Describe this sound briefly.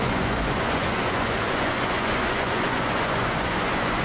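Sea waves washing onto a rocky shore.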